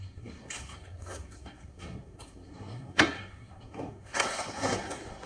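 Close eating sounds of spicy instant noodles being slurped and chewed, with many small wet clicks and a sharper tick about three seconds in. Near the end comes about a second of breathy hissing, the mouth-cooling breath of someone feeling the chilli heat.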